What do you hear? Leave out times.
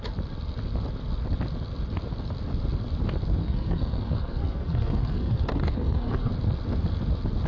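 Wind buffeting the microphone of a racing bicycle's handlebar camera at about 40 to 45 km/h, over tyre noise on a rough chip-seal road. Frequent small knocks and rattles from bumps run through it.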